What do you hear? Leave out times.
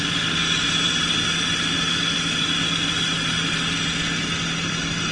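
Vintage combine harvester running steadily at close range: a constant engine-and-machinery drone with a steady low hum and no changes in pitch or load.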